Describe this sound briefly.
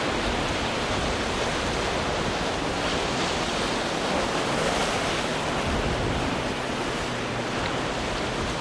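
Steady rush of rough surf and wind over choppy open water.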